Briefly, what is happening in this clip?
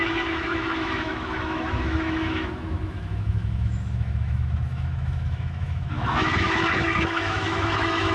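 Norfolk & Western 611, a 4-8-4 J Class steam locomotive, sounding its steam whistle in a series of long blasts.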